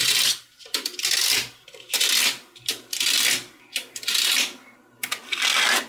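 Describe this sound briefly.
Small neodymium magnet balls clicking and clattering as rows and sheets of them snap together under the fingers. The clicks come in irregular bursts.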